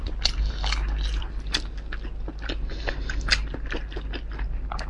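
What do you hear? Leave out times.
Close-miked eating sounds: soft bites, chewing and wet mouth clicks as pieces of da menzi, a Northeastern Chinese starch dish with a meat filling, are eaten.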